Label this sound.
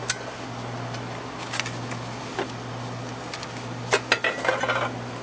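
disconnect box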